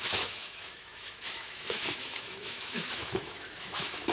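Thin white plastic carry bag rustling and crinkling as a purse is pulled out of it, loudest in a burst near the start, then in scattered short crackles.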